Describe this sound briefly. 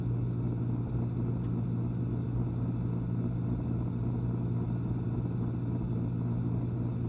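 Air-conditioning equipment running: a loud, steady motor hum with a strong low tone and overtones.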